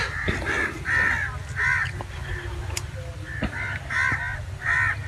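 Crows cawing repeatedly, a string of short harsh caws coming every half second to a second.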